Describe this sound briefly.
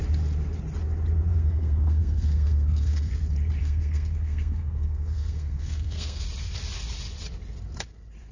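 A motor vehicle's engine gives a steady low rumble that slowly fades.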